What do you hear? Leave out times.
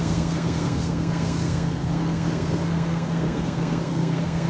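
Small motorboat underway at a steady speed: its motor runs with a constant low drone, over the rush of wind and water past the hull.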